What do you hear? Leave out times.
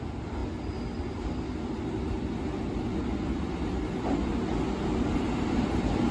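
EF81 electric locomotive hauling two KiHa 110 diesel railcars, their engines shut down, rolling slowly in and braking to a stop.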